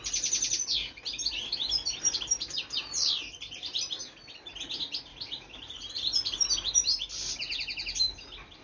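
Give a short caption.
Caged European goldfinches singing: long runs of rapid, high twittering chirps, with short breaks between phrases.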